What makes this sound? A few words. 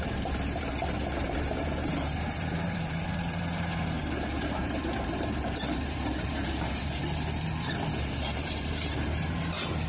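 excavator engine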